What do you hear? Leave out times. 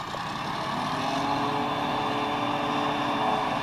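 Claas Jaguar 940 forage harvester running under load while picking up and chopping grass: a steady machine drone with a held whining tone.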